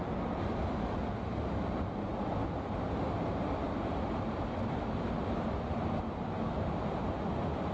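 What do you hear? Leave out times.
Distant CASA CN-235 twin-turboprop transport flying past overhead: a steady, rushing drone of its propellers and engines, mixed with a wind-like hiss.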